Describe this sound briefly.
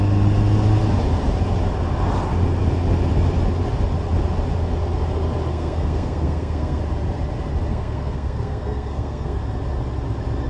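Kawasaki ZZR1400's inline-four engine running under way, with steady wind rush.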